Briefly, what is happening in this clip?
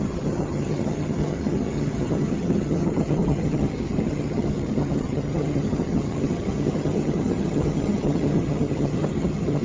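A vehicle driving along a wet road.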